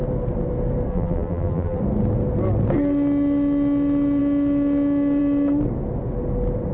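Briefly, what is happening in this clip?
Steady road and wind noise from a car at highway speed.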